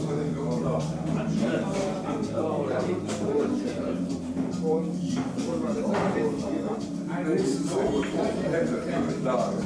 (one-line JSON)
{"title": "essen - zur kleinen krone", "date": "2009-10-20 18:15:00", "description": "zur kleinen krone", "latitude": "51.46", "longitude": "7.01", "altitude": "70", "timezone": "Europe/Berlin"}